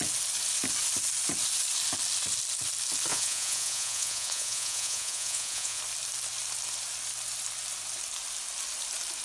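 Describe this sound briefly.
Chopped onions, bell peppers and corn sizzling in hot oil in a metal pan while being stirred with a steel ladle.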